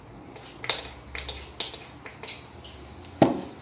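Small pump spray bottle spritzing hair tonic onto the scalp: a few short, clicking sprays spread over the seconds, with one louder dull thump about three and a half seconds in.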